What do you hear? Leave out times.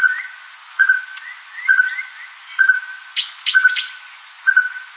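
Red-fronted tinkerbird calling.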